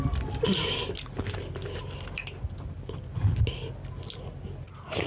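Close-miked mouth sounds of a person eating fufu with ogbono and ewedu soup: irregular wet clicks and smacks of chewing, several a second.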